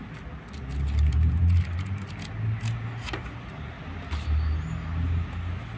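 Thin paper pages of a sketchbook flicking and rustling under a hand, with short clicks as the leaves turn. A low rumble runs underneath and is loudest about a second in.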